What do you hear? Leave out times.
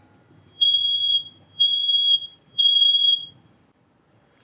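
Kidde smoke alarm going off in the temporal-three pattern.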